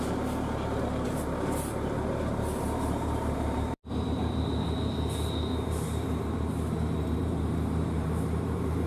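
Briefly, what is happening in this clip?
Heavy diesel truck engines pulling slowly uphill under load: a deep steady drone.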